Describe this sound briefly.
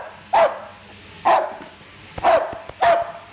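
American bulldog barking at close range.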